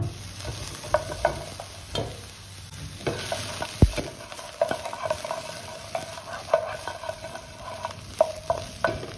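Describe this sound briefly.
Pork trotter pieces being stir-fried in a dry nonstick wok: a steady sizzle with irregular scraping and knocking strokes of the stirring against the pan, as the excess water is cooked off the meat.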